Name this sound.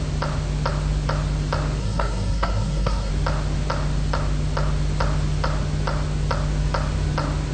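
metronome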